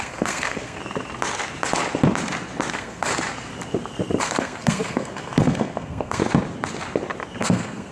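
Fireworks going off around the neighbourhood: a rapid, irregular string of sharp bangs and pops, some near and some distant. The loudest bang comes about five and a half seconds in.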